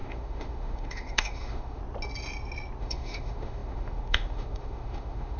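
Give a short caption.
Chewing with the mouth closed, and a metal fork clicking and scraping on a ceramic plate as the last of the cream pasta is gathered up.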